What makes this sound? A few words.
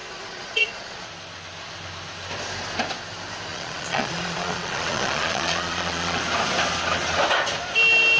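bulldozer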